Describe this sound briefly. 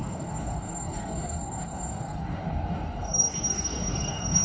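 Train wheels squealing against the rails over a steady rolling rumble.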